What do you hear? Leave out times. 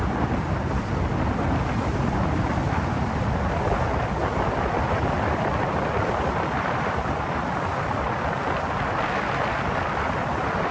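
Four outboard engines of a 48-foot Fountain Xpress powerboat running at high speed as it passes, a steady noise mixed with wind on the microphone.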